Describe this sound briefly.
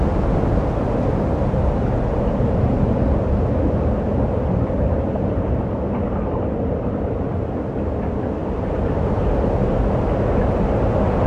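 Blizzard wind rushing against the microphone: a steady, gusting noise that grows somewhat louder in the latter part.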